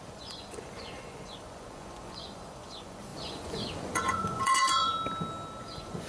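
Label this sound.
metal parts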